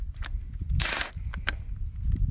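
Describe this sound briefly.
Scattered knocks and clatters of hand tools being handled and set down on the truck's steel fender while the engine's head bolts are being worked loose, over a steady low rumble.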